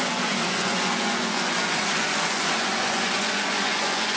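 Engines of several dirt-track race cars running at speed around the oval, blending into a steady, loud drone.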